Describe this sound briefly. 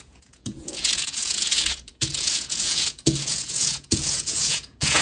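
Hand ink brayer rolled back and forth over an inked aluminium-foil litho plate.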